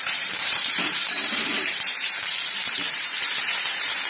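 Chopped green chillies sizzling in hot oil in a pan, with scattered sharp pops and crackles. A wooden spatula stirs them near the end.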